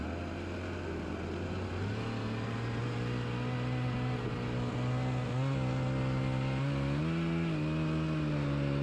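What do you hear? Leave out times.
Gasoline chainsaw running and cutting wood, trimming board ends along the edge of a roof.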